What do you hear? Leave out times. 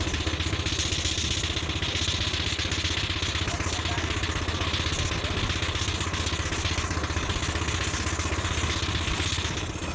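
Miniature steam traction engine running steadily as it drives along the road.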